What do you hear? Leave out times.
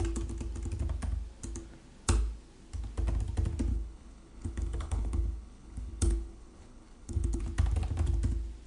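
Typing on a computer keyboard: irregular runs of keystrokes with short pauses between them.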